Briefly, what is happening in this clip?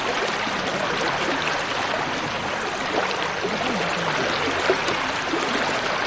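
Shallow river water rushing and splashing steadily around a vehicle's wheels as it wades slowly across a rocky riverbed, with the engine faintly underneath.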